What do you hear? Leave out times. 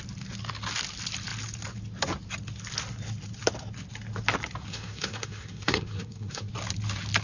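Rope being pulled and wrapped around a log to lash it to a post, heard as faint, irregular rustling, scraping and crackling of rope, gloves and clothing. A steady low hum runs underneath.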